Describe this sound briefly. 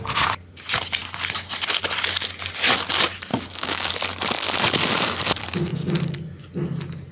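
Clear plastic packaging bags crinkling and rustling as USB cables are handled and unwrapped.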